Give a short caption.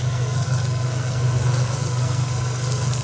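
Japanese tiger prawns sizzling on a hot teppanyaki steel griddle, with steel spatula, knife and fork scraping and clicking against the plate. A steady low hum runs underneath throughout.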